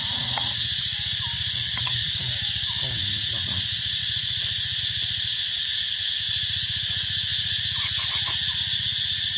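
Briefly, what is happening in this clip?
A steady, high-pitched insect chorus with no pauses, and a few faint brief rustles and clicks beneath it.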